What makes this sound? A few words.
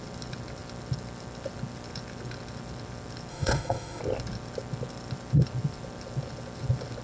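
speargun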